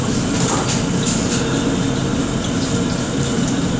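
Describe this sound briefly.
Steady roar of a restaurant kitchen's wok burners and extraction hood, with scattered clanks of metal utensils against steel woks and pans.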